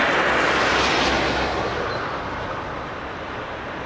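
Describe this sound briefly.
Shinkansen high-speed trains passing close at speed, each a rush of air and rail noise that swells and fades away.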